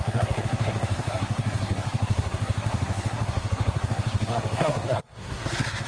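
An engine idling with a fast, even pulse, with faint voices behind it near the end. It cuts off abruptly a little over four and a half seconds in, at an edit.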